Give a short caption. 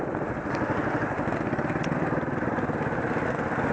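Onboard sound of a small trail motorcycle riding along, its engine running steadily under wind and road noise.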